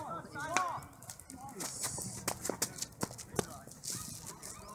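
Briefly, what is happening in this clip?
Cricket bat striking a cricket ball.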